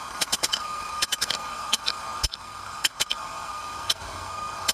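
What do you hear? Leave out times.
Hand hammer striking a hot steel lawnmower blade on a steel block anvil during forging: sharp metal-on-metal blows in quick bursts of several strikes, with short pauses between bursts. A steady high hum runs underneath.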